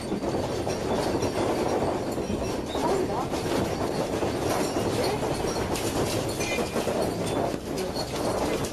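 A house shaking in an earthquake: a continuous loud rumble with objects and fittings rattling and clattering throughout.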